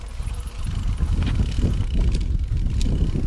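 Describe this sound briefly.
Mountain bike riding fast over a rocky trail: tyres rumbling over stones, with rattling and a few sharp knocks from the bike.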